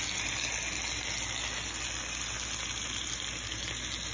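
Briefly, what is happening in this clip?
Hot fat and juices sizzling steadily in a pan around browned chicken pieces.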